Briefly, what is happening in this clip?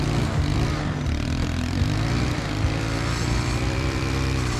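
Stihl brushcutter with a saw blade running at high throttle while cutting into tall brush.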